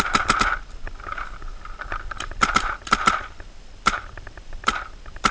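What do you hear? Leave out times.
Paintball markers firing, sharp pops in irregular strings of rapid shots.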